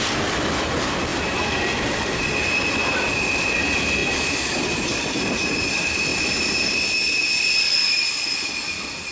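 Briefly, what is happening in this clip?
CSX freight train of open-top hopper cars rolling past close by, steel wheels clattering over the rails.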